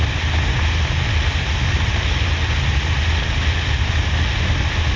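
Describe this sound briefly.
NASCAR stock car's V8 engine running at speed on track, heard through a roof-mounted action camera as a steady low drone under heavy wind rush on the microphone. The lifts off the throttle and the return to full throttle through the corner barely come through.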